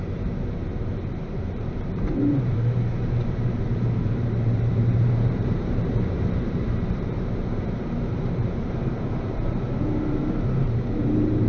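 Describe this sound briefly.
Stock 2018 Ford Focus ST's turbocharged 2.0-litre four-cylinder heard from inside the cabin.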